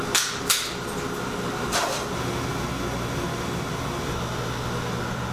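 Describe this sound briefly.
Laser cutter running as it cuts plywood: a steady low machine hum.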